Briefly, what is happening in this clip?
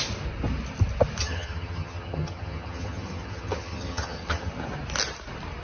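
Hands handling a rubber balloon and a roll of sticky tape: scattered rustles and light clicks.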